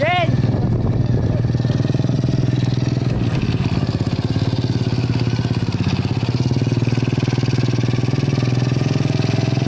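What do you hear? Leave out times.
Small motorcycle engine running steadily while being ridden, a continuous low hum.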